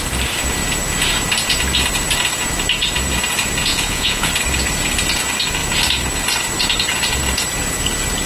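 Tap water running from a faucet in a thin steady stream, with irregular spattering and crackling through the middle.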